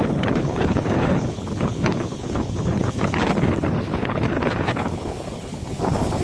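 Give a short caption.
Heavy storm surf breaking over rock breakwaters and a shingle beach, a loud, continuous rush that swells and eases, with strong wind buffeting the microphone.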